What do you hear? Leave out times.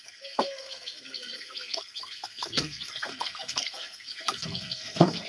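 Live katla carp splashing and flapping in the water of a plastic drum, many short sharp splashes over a steady hiss of running water.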